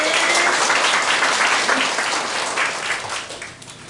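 Audience applause, a dense patter of many hands clapping, which fades away near the end.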